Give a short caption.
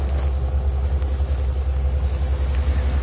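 Steady low rumble with a faint hum under the soft wash of small waves on a sand-and-pebble beach.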